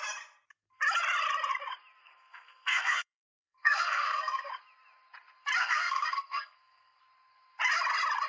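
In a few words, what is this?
turkey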